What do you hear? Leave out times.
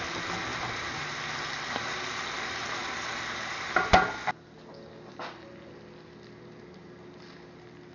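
Browned Italian sausage sizzling loudly in a hot skillet.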